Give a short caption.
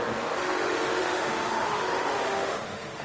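Dirt-track stock car engines running, several at once, their pitch rising and falling as the cars go around the oval.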